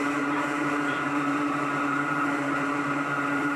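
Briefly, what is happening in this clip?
Hakone Tozan Railway Mo 1 electric car running, heard from on board.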